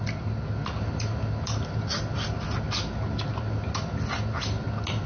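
Close-up sounds of boiled crawfish being peeled and eaten by hand: an irregular string of sharp little clicks and crackles from shell and mouth, about three or four a second.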